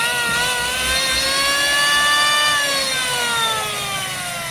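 100-volt electric hand planer running with a motor and cutter-drum whine, its pitch wavering slightly. About three seconds in the pitch starts falling steadily as the planer winds down.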